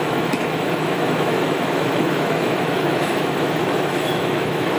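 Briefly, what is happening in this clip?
Diesel railcars idling, a steady drone with a few light clicks on top.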